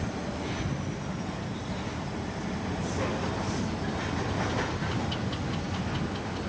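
Union Pacific diesel locomotives rumbling steadily as they move along the track, with light clicking of wheels over the rails about two-thirds of the way through.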